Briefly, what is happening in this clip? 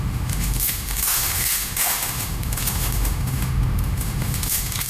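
Foil trading-card packs being torn open and handled, giving irregular crinkling and crackling of the foil wrappers throughout. A steady low hum runs underneath.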